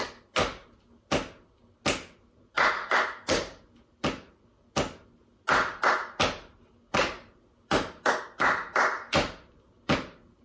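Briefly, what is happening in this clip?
Hand claps and taps beating out short rhythm patterns, one after another: the rhythms of spoken ingredient names clapped without the words, as a call-and-response rhythm exercise. Louder, brighter claps are mixed with softer taps.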